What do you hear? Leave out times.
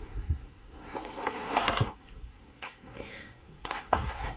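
Hard plastic foot forms being handled and set down on a table: scattered light clicks and knocks with some rustling.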